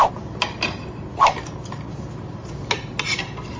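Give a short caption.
Spoons clinking and scraping against plates and bowls during a meal: a busy run of short clicks and scrapes.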